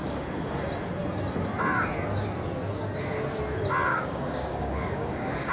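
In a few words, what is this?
crow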